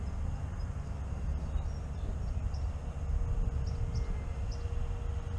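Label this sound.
rumble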